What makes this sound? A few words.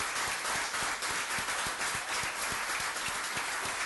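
applause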